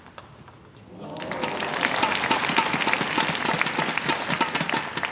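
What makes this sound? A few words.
crowd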